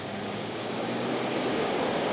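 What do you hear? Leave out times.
Kenworth K200 cabover prime mover pulling a curtainsider trailer away from a standstill.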